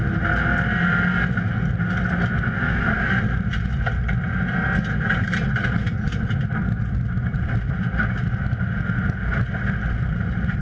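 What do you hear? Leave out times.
Subaru rally car's flat-four engine running hard, with its pitch rising and falling through the gears, heard inside the stripped-out cabin along with tyre and road noise.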